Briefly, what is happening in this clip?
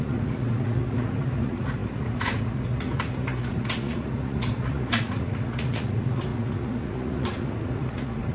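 Scattered clicks and ticks of a plastic ring light being screwed onto its mount and handled.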